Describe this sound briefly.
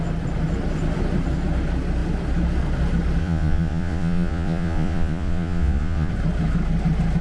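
Engine running steadily close by, a low, even drone that does not rise or fall.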